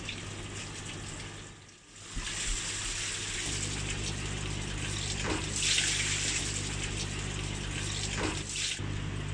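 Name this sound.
water gushing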